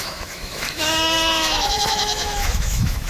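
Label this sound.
goat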